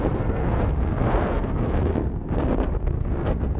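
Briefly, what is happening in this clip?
Wind rushing over a helmet-mounted action camera's microphone as a mountain bike is ridden fast down a dry dirt trail, with the bike rattling and clattering over the rough ground.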